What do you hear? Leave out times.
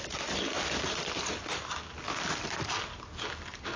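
Irregular crackling of a plastic chip bag being handled, mixed with crunching as corn chips are chewed.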